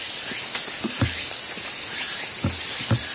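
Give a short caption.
A steady, high-pitched insect chorus, with irregular footsteps and light rustles now and then.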